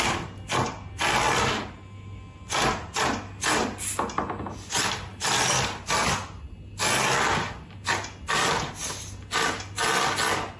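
Small geared DC drive motors of a phone-controlled robot car whirring in about twenty short spurts, starting and stopping as it is driven back and forth.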